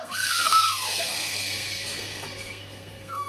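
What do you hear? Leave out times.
Puppies whining and yelping in high, falling cries.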